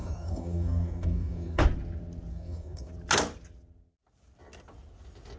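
A gas engine running steadily, with two loud thumps about one and a half and three seconds in, then fading out about three and a half seconds in.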